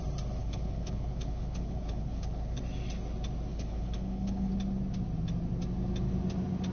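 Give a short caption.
A car running, heard as a steady low engine and road hum.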